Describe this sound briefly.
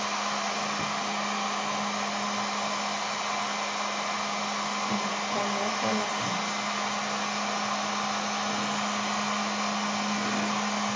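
Electric heat gun blowing hot air steadily, with a constant low hum under the rush of air.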